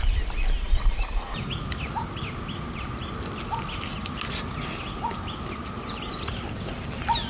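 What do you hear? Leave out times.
Outdoor ambience of many birds chirping, short rising and falling calls scattered throughout over a steady high hiss.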